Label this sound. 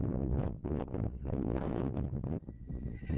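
horse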